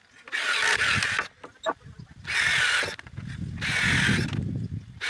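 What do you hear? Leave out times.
Cordless drill boring into a wooden slat.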